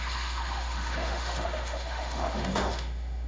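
Kitchen faucet running as water fills a container at the sink, a steady splashing hiss that stops about two and a half seconds in.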